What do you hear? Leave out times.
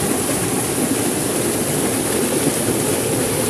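Small waterfall pouring into a shallow rocky pool: a steady rush of falling water.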